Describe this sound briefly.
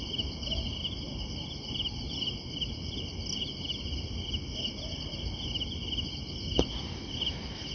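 A chorus of night insects, crickets, trilling steadily at two high pitches, the lower one a fast pulsing, over a faint low rumble. Late on, a single sharp click.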